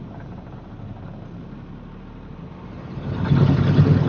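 Loaded dump truck's diesel engine running low and steady, heard from inside the cab, then growing louder about three seconds in as it is brought up under load.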